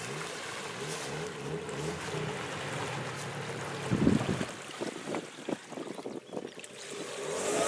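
A small boat's outboard motor running for about four seconds, then a heavy thump as it stops. Scattered knocks against the boat follow.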